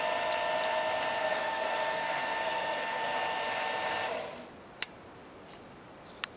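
Micro lathe running with a steady whine, then switched off about four seconds in and quickly spinning down. Two sharp clicks follow.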